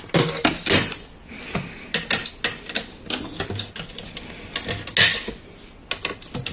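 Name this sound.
screwdriver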